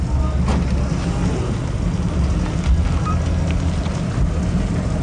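Low, steady rumble of a vehicle engine running nearby.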